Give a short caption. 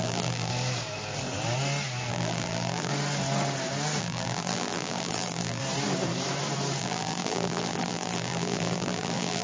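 Petrol string trimmer (brush cutter) running while cutting through tall overgrown grass, its engine pitch rising and falling steadily as the throttle is worked.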